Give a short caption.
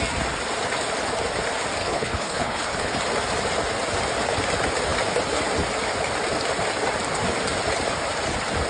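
Hailstorm: hailstones pelting down hard and steadily on the yard, a dense continuous clatter and patter with no let-up.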